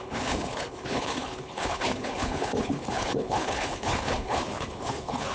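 Plastic-bag-covered hands pressing and shaping ground beef on a baking tray: plastic crinkling with soft, irregular pats and slaps.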